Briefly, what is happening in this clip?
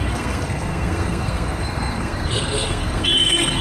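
Street traffic: a steady low rumble of engines with vehicle horns tooting several times.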